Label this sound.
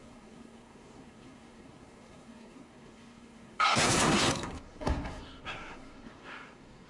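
breaking glass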